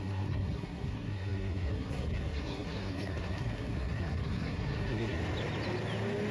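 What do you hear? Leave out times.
Rear-loader garbage truck's diesel engine running and revving up.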